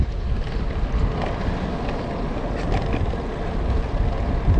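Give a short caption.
Wind rumbling over the microphone of a camera on a moving road bike, with tyre and drivetrain noise underneath. A brighter hiss rises and falls away several times.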